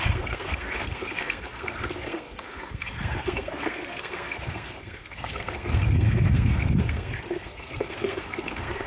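Water trickling and splashing as it is scattered by hand from a bucket into a shallow, polythene-lined water pit. A louder low rumble lasts about a second, a little past the middle.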